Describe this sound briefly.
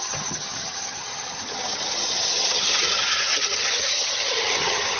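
The small electric motor and gears of a Power Trains toy bullet train whir steadily as it runs around plastic track.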